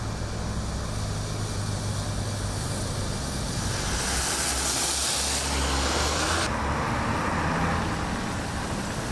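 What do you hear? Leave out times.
Street traffic on an icy road.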